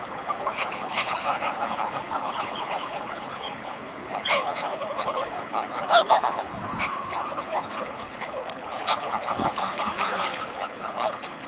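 A flock of greylag geese honking and chattering, many overlapping calls at once, with a few louder honks around three and a half and five and a half seconds in.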